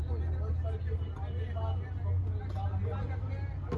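Indistinct voices chattering over a steady low hum, with one sharp click near the end.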